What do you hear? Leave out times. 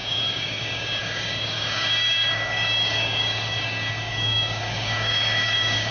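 Boeing 727-200's three Pratt & Whitney JT8D turbofans running at low power as the jet taxis: several steady high-pitched whining tones over a rushing jet noise.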